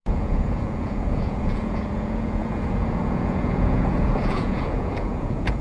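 Engine and road rumble of a moving vehicle heard from inside the cab, starting abruptly just after the beginning. A steady hum runs under it for about three seconds and fades, with a few faint ticks near the middle.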